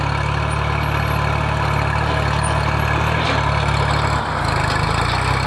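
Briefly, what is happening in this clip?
Kubota L3608 tractor's three-cylinder diesel engine running steadily under load while it pulls a disc plough through dry clods.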